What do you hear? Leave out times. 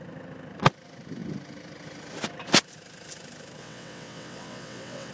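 A vehicle engine idling steadily.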